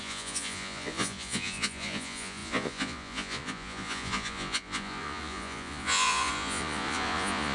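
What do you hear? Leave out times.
Car cabin noise while driving: steady low engine and road rumble with scattered small clicks and rattles.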